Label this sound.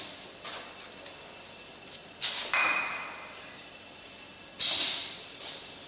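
pneumatic valve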